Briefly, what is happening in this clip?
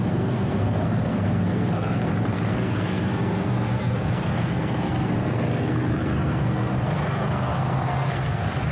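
Several dirt-track stock cars racing around the oval, their engines running loud and steady.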